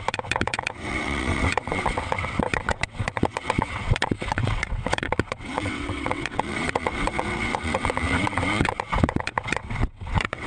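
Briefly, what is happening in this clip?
KTM dirt bike engine revving up and dropping off over and over as it is ridden hard along a woodland trail, with frequent knocks and rattles from the bike bouncing over rough ground.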